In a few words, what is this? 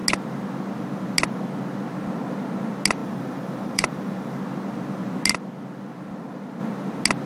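computer clicks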